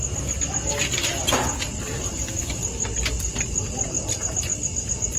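Crickets chirping at night: a steady, high, evenly pulsed trill, with faint scattered clicks over it.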